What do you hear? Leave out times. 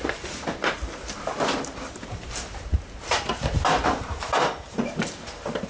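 A portable typewriter case being handled and set down among cluttered shop goods: irregular knocks and clunks of the hard case and its fittings.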